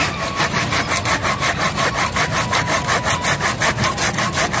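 A hand blade worked rapidly back and forth against the roots at the base of a serut (Siamese rough bush) tree, sawing and scraping through them in an even rhythm of about five strokes a second.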